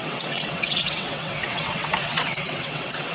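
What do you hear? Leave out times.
Infant long-tailed macaque giving distress screams while its mother handles it roughly.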